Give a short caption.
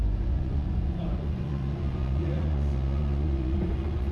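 Dennis Dart SLF single-deck bus heard from inside the saloon while under way: the diesel engine runs steadily.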